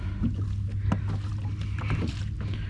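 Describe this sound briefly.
A kayak on open water, with small irregular knocks and splashes against the hull over a steady low hum.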